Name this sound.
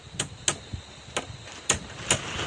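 hammering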